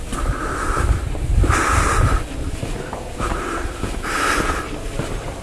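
A person breathing audibly through the nose close to the microphone, short hissing breaths in and out about once a second.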